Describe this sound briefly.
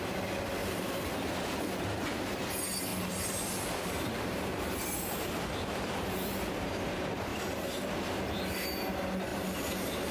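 Autorack freight cars rolling past: a steady rumble and clatter of steel wheels on rail, with brief high-pitched wheel squeals now and then.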